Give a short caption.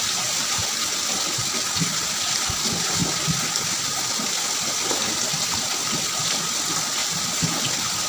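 Eating rice and pumpkin curry by hand: fingers mixing food on a steel plate and chewing, heard as scattered faint clicks and smacks over a steady hiss.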